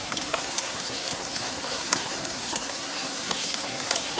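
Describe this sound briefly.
Small fires crackling: a steady hiss dotted with many quick pops and crackles.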